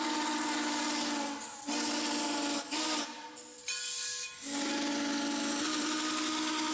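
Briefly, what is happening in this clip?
Crossing bell ringing steadily.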